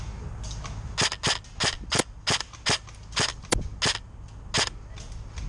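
Airsoft electric rifle fired in quick semi-automatic shots, about ten sharp snaps roughly three a second, over low wind rumble on the microphone.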